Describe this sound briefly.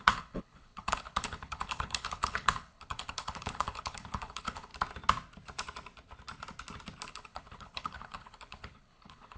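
Typing on a Durgod Taurus K320 mechanical keyboard fitted with Cherry MX Silent Red linear, dampened switches.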